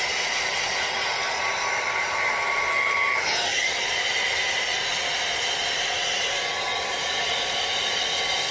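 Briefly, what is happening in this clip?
Handheld hair dryer running steadily.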